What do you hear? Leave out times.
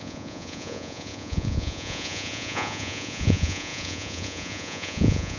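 Kuzhi paniyaram batter sizzling quietly in oil in the cavities of a paniyaram pan.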